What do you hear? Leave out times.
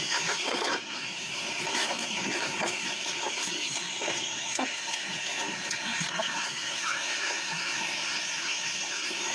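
Sharp knocks of wood being worked with hand tools.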